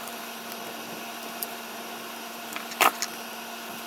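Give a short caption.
Scissors snipping cardboard and small cardboard pieces being handled: scattered sharp snips and clicks at irregular intervals, over a steady low background hum.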